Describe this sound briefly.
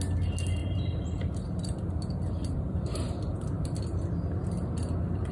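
Light metallic clinking of carabiners and quickdraws on a climbing harness as the climber is lowered down the rock, scattered sharp clicks over a steady low hum.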